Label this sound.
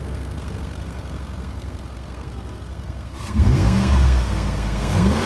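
car engine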